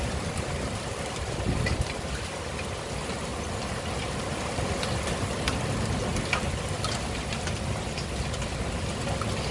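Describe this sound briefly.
Heavy rain falling in a windy thunderstorm, a steady rushing wash with a low rumble of wind, dotted throughout with sharp taps of drops striking nearby hard surfaces.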